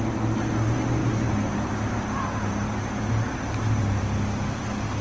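A steady low mechanical drone with an even background hiss and a faint constant high whine.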